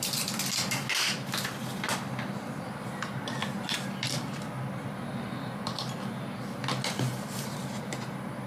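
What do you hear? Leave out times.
Batteries being taken out of and pushed into the plastic battery compartment of an aircon remote control: scattered clicks, knocks and rattles of the cells against the spring contacts and the plastic case.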